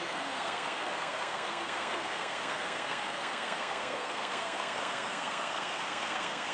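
Creek water rushing down a steep rock cascade, a loud, steady white-water rush with no breaks.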